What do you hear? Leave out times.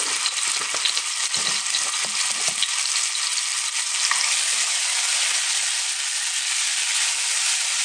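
Minced garlic sizzling steadily in hot oil in a nonstick frying pan, with a spatula now and then knocking and scraping against the pan as it is stirred.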